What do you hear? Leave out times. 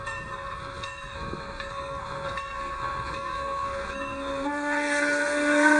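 Norfolk and Western 4-8-0 steam locomotive approaching with a regular beat.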